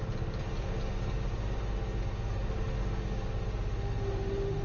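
Kioti compact tractor's diesel engine running steadily, heard from inside the closed cab, with a brief higher whine joining near the end.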